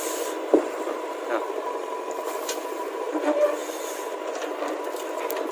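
Diesel engine of a JCB 3DX backhoe loader running steadily while its backhoe arm digs, with a single knock under a second in.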